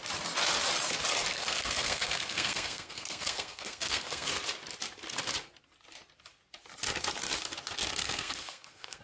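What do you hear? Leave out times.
Packing paper in a sneaker box crinkling and rustling as it is handled and pulled away from the shoes, in bursts with a few short pauses.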